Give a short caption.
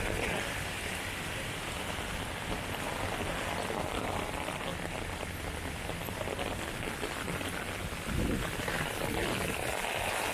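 Heavy rain falling steadily, pattering on the pavement and on an umbrella overhead.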